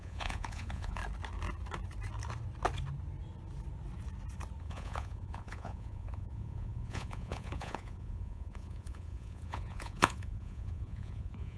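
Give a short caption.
Cardboard box and paper insert being handled while a mask is unpacked.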